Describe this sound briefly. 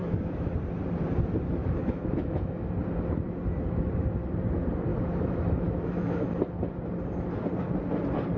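Passenger train coaches running at speed, heard from an open doorway: wheels rattling and clacking over the track, with rushing air.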